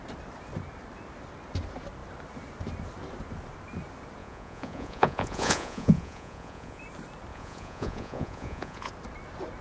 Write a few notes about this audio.
El Cajas national park, Llaviucu Lake. Returning from the river west from the lake, I met a family of fishermen which were staying at the dock for the night. Recorded with TASCAM DR100 built-in mics and a homemade windshield.